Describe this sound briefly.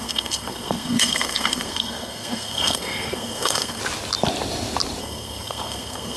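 A few sharp slaps and taps as a freshly landed tench wriggles in the landing net while it is handled.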